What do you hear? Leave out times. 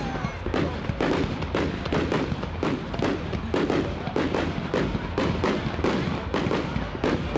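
Aerial fireworks display.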